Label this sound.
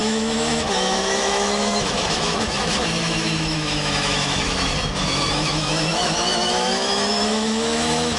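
race car engine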